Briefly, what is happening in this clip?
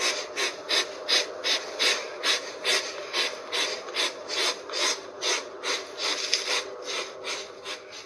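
Hedgehog snuffling.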